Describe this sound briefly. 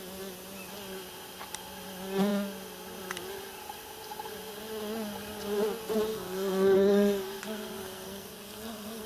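A flying insect buzzing around the microphone.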